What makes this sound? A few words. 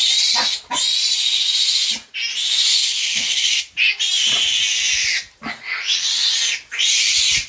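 piglet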